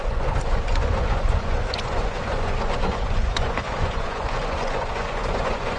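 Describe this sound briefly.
Steady rain heard from inside a van with its door open: an even hiss over a low rumble, with a few faint ticks scattered through it.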